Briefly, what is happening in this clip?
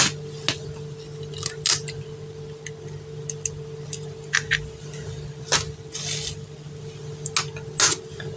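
Eggs being tapped and cracked on the rim of a glass bowl: a scattered series of sharp clicks and taps, a few of them loud, over a faint steady hum.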